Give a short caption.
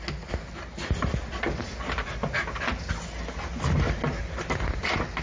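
A pregnant husky in labor panting and shifting about, her paws scratching and rustling the torn cardboard lining of her crate in many irregular sharp scrapes and clicks.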